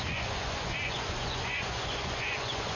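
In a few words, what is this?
animal call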